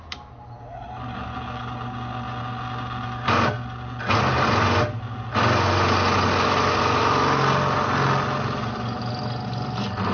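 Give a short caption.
Drill press motor running with a hole saw cutting into a thick aluminum plate.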